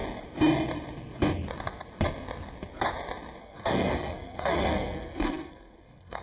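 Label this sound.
airsoft gun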